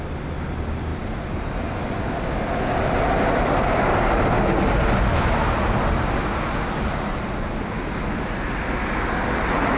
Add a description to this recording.
At the roadside, Traffic Sound, Sound of the waves, The sound of a train traveling through, Very hot weather, Frogs sound, Birdsong, Under the tree, Sony PCM D50+ Soundman OKM II